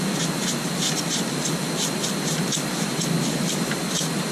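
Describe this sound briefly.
Foam brush rubbing shellac onto a wood-and-resin vase turning slowly on the lathe.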